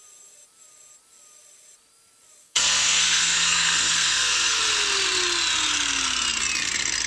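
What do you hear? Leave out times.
Angle grinder with a cutoff wheel, not a high-powered one, grinding a notch into a truck's cross member close to the differential.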